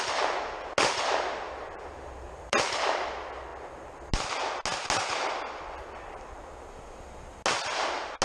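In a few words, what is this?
gunshot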